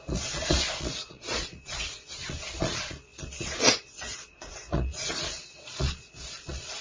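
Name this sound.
spatula in bowl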